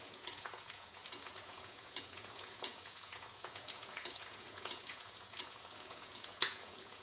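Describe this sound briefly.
A chicken, potato and corn-flour patty deep-frying in hot oil in a wok: a steady sizzle broken by frequent sharp pops and crackles.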